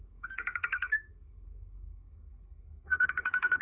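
Rainbow lorikeet mimicking a telephone ring: two rapid trilling rings, one about half a second in and one near the end, each finishing on a short higher note.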